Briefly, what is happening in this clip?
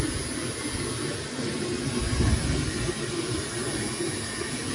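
NeuMaster 3.6-volt cordless rotary tool running steadily at low speed with a half cotton swab in its collet, polishing a 3D-printer extruder nozzle. The running noise is low-pitched, with small swells as the swab presses on the part.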